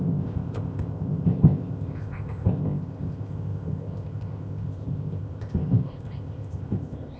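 Running noise heard inside an Odakyu EXE 30000-series electric train under way: a steady low hum with a few sharper knocks from the wheels and track.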